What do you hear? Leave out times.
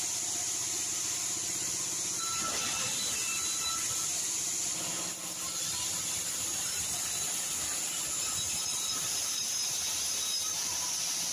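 Sawmill band saw running continuously as red sengon timber is fed through it and ripped lengthwise into boards: a steady high hiss with a constant whine over it.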